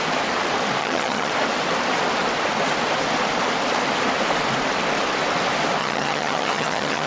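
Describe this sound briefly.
Shallow mountain creek running over rocks: a steady, even rush of water that does not change.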